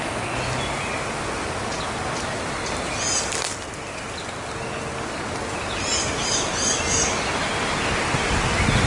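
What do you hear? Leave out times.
Small songbirds chirping in short phrases a few times over a steady rushing background noise with a low rumble.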